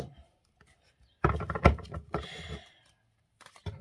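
Tarot cards being handled on a table: a cluster of sharp knocks and clicks about one and a half seconds in, then a short rustle of cards sliding against each other, with a few faint clicks near the end.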